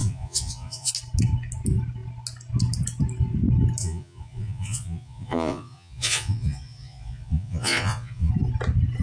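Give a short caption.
Irregular small clicks, taps and short scrapes of a metal tool picking at a circuit board held in the hand, over a steady low hum.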